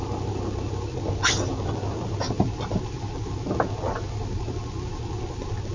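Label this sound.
boats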